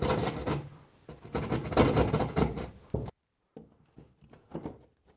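A hand blade scraping and cutting gypsum drywall in quick rasping strokes, notching the edge of the opening for the box's 6-32 screw ears. It stops abruptly a little over two and a half seconds in, leaving a few faint light ticks.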